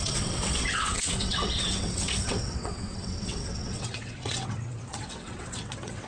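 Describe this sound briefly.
Water spraying from a garden hose and splashing onto concrete and surfaces, a hiss that swells and fades as the spray is moved, with a few sharp knocks.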